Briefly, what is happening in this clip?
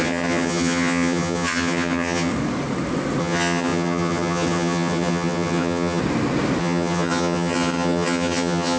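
Metal spatula knocking and scraping against a large steel paella pan of simmering broth: a scattering of sharp clicks.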